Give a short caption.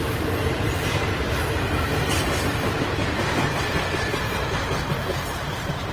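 Intermodal freight cars, trailers on flatcars and double-stack container cars, rolling past on steel rails: a continuous rumble of wheels on track with a thin wheel squeal and occasional clacks.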